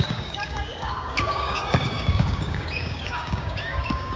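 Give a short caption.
Indoor volleyball play echoing in a large gymnasium: players' voices and calls overlap throughout, with the sharp knocks of the ball being struck. A few brief high squeaks are heard now and then.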